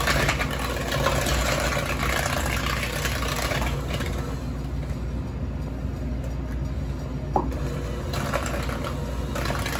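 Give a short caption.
Electric hand mixer running steadily, its beaters churning creamed butter and sugar in a glass bowl, with a few sharp taps now and then.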